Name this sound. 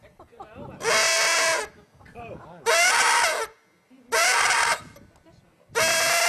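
human voice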